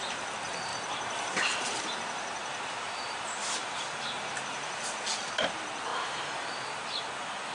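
Quart bottle of AMSOIL 5W-50 motor oil emptying into a funnel in the engine's oil filler, a faint steady pour, with one sharp click about five seconds in.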